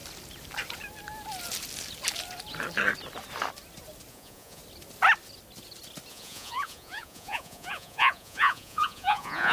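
Ethiopian wolf pups whining and squealing as they mob returning adults, begging them to regurgitate food. Short high squeals come scattered, then a quick run of them near the end.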